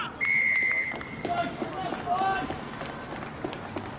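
Referee's whistle: one loud, steady blast about half a second in, lasting under a second, stopping play at a ruck. Players' shouts follow.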